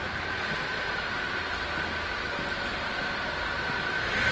fahrzeuge und schritte in der tiefgarage, mittags
soundmap nrw:
social ambiences, topographic fieldrecordings